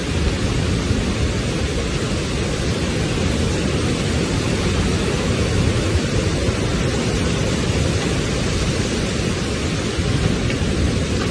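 Heavy rain and strong wind of a severe thunderstorm: a steady, even rush of noise with no break.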